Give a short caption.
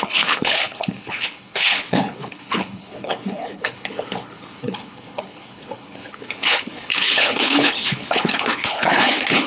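Bad-tempered dog barking in irregular bursts.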